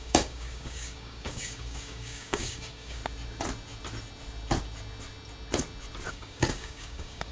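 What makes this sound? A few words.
toy ball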